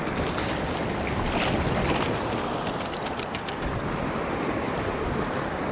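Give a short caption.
Shallow surf water lapping and sloshing close to the microphone.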